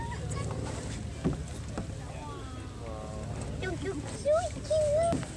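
Indistinct voices of several people talking over a steady low rumble, with a couple of sharp knocks. A louder, wavering high voice comes near the end.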